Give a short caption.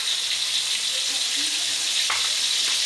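Pounded chilli and shallot paste frying in hot oil in a wok: a steady sizzle.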